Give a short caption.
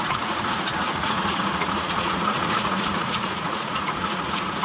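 Tractor engine running steadily, driving a line shaft whose flat belts and iron pulleys turn a small chakki flour mill, with a continuous clatter of small clicks from the belts, shaft and mill.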